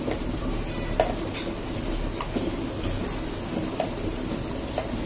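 Garlic cloves and fennel seeds sizzling gently in a little oil in a kadai, with scattered small pops. The garlic is being lightly fried.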